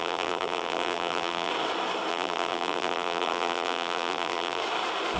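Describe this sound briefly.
Kitchen gas-stove burner flame hissing steadily.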